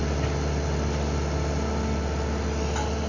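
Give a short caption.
Diesel engines of heavy loaders running steadily with a constant low hum, broken by a few sharp metallic clinks.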